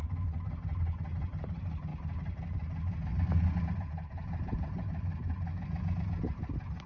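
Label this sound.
car engine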